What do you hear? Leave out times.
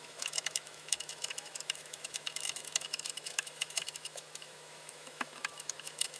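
Bench chisel paring the sockets of a wooden dovetail pin board by hand: irregular scraping and slicing with small clicks, taking fine shavings to make the joint fit better. A steady low hum runs underneath.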